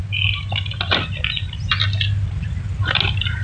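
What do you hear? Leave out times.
Small birds chirping and twittering, many short overlapping calls, over a low steady hum.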